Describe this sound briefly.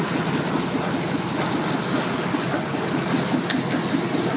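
Pickup truck engine running steadily as it tows a boat on its trailer up the launch ramp, with water streaming off the hull and trailer.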